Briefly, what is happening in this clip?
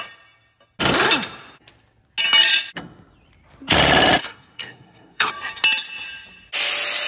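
Pneumatic air impact wrench rattling in five short bursts as it loosens the blade bolts under a John Deere mower deck.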